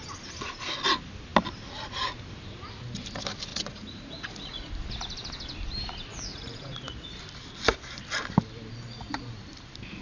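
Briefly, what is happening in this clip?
Food preparation: irregular knocks and short scrapes of kitchen utensils, with small birds chirping in the background.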